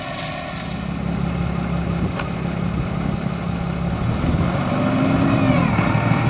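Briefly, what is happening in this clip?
Spearhead Excel 565 flail hedge cutter head spinning and cutting into a hedge, a dense noise full of small cracks of snapping twigs over the Renault 155-54 Turbo tractor's diesel.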